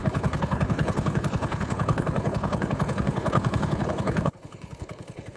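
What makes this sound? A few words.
boat engine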